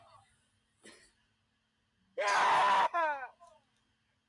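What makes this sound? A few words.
human voice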